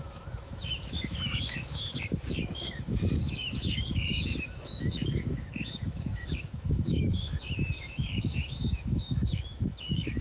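Small birds chirping in many short, quick calls, over irregular low thuds and rumble close to the microphone.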